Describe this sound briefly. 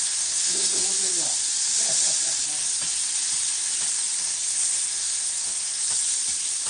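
Noodles, cabbage, potato and meat frying on a hot iron griddle: a steady sizzle, with now and then the click and scrape of metal spatulas as they toss the food.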